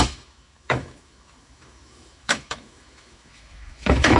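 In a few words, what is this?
strikes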